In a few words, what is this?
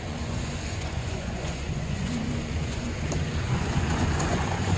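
engine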